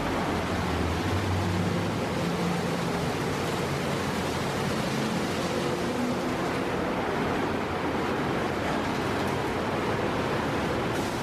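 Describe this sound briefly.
Ceccato Aquarama Stargate S7 rollover car wash in its brush cycle: rotating brushes scrubbing a car's body, a steady loud wash noise over the hum of the gantry's motors.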